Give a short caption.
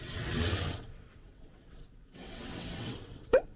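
Sheer hotel curtains being drawn open.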